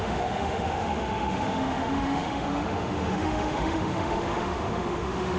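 Osaka Metro 22 series subway train departing a station. Its traction motors give a whine that rises slowly in pitch as it accelerates, over the steady rumble of wheels on the rails.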